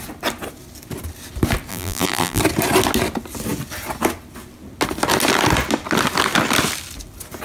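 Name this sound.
plastic bag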